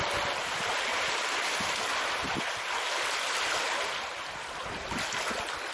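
Small waves washing at a lakeshore, with wind gusting on the microphone.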